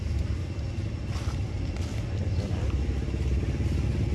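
Low, steady rumble of an engine idling, with a faint click about one and a half seconds in.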